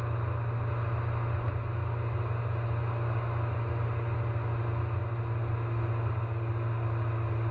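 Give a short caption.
Steady road and engine noise of a car at freeway speed, heard inside the cabin.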